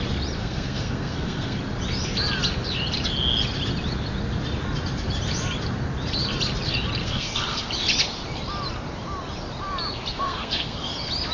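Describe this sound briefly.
Early-morning outdoor birdsong: scattered small birds chirping.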